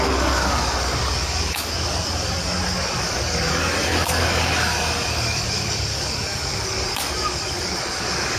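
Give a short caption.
Evzone guards' hobnailed tsarouchia shoes stamping on stone pavement in the slow ceremonial march.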